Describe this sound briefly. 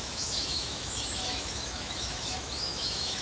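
Small waterfall splashing over rocks, a steady rush of water.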